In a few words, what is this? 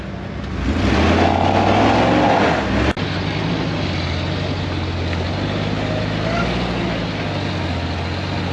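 car engine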